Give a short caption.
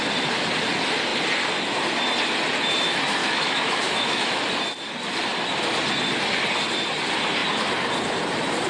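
LHB coaches of an express train running through the station at speed: a steady, loud rush of wheels on rail.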